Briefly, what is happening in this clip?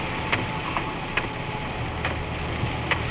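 Truck cab at highway speed on a wet road: steady engine drone and tyre and rain noise.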